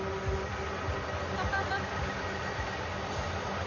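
Semi-truck air horns sounding in held, steady tones over the noise of a crowded street.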